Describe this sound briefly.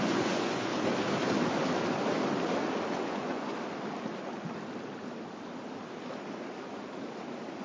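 Ocean surf on a beach.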